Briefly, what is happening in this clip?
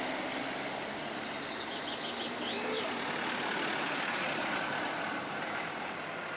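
Car engines on the road. Early on a vehicle runs with its engine pitch rising and falling.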